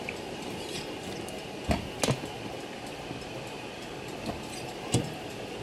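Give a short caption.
Hand reaming of a pivot hole in a brass clock plate on a bushing press.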